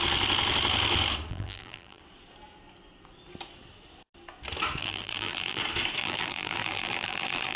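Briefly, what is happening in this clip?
Domestic straight-stitch sewing machine stitching a folded bias strip into a tie cord, in two runs with a rapid, even rhythm.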